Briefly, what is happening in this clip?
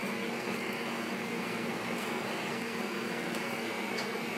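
Mould laser welding machine running: a steady mechanical hum with several low steady tones, and a few faint clicks.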